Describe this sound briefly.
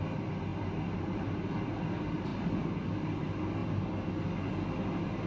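Argo Cheribon passenger train running on the track: a steady rumble of the running train with a constant low hum.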